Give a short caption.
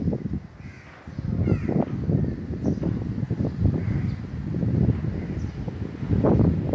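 Outdoor noise dominated by an irregular, gusty low rumble, like wind buffeting the microphone, with a few short bird calls over it.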